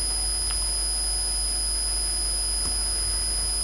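Steady electrical background noise of the recording: a low hum with a high-pitched whine over it, and two faint clicks, about a second in and near the end.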